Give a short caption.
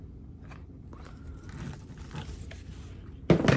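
Hands working craft pieces into a wreath: scattered light clicks, taps and rustles.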